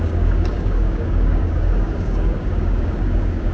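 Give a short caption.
River tour boat's motor running steadily: a continuous low rumble.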